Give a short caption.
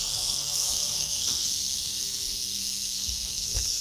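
Many rattlesnakes rattling at once at the den mouth, a dense high buzz that swells louder as they are approached.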